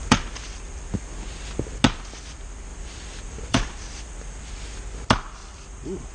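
Splitting axe chopping into a large firewood round: four sharp strikes about a second and a half apart.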